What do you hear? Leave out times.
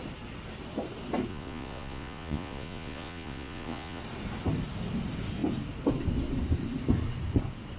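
Steam train running on the track.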